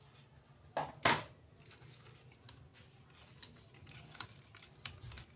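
Two sharp knocks a little under a second in, then a spoon stirring seasoning in a small plastic bowl: light, irregular clicks and scraping.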